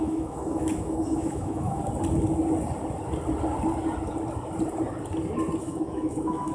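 Busy city street ambience: a steady low rumble with a steady hum running through it.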